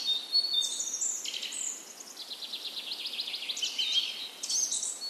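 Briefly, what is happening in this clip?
Songbirds singing and chirping over a steady background hiss: repeated short high chirps and whistled phrases.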